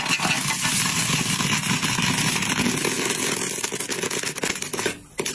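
Corn kernels popping rapidly in a wok under a stainless-steel dome lid, a dense continuous crackle that thins into separate pops near the end as the batch finishes popping.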